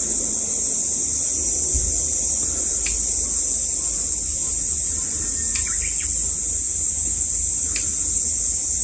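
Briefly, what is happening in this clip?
Steady high-pitched insect chorus that keeps on without a break, with a few faint ticks beneath it.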